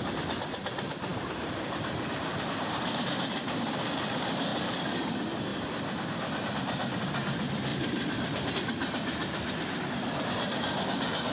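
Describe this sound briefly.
Freight cars of a long train rolling past close by.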